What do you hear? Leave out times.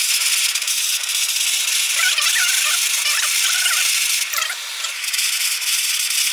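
Handheld butane torch on a gas canister hissing steadily as its flame heats a bamboo rod.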